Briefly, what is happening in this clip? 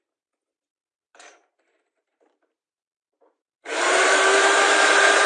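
Drill press boring a step drill bit through an MDF disc.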